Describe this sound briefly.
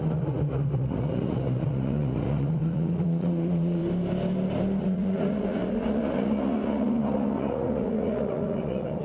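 Rally car engines revving and changing gear as they drive past. First is an Audi Quattro with its turbocharged five-cylinder, its pitch rising and falling with each gear.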